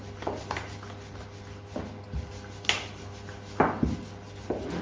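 Wooden rolling pin rolling out dough on a stone counter: repeated rubbing strokes with a few sharper knocks, the loudest about three and four seconds in.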